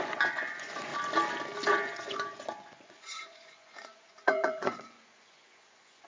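Liquid poured into a glass jar for about three seconds, the glass ringing as it fills, then a few sharp glass clinks about four and a half seconds in.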